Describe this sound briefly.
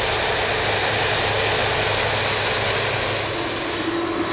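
Airbus A330 twin jet engines running at low taxi power as the airliner rolls off the runway after landing: a steady rush with a held hum and a high whine.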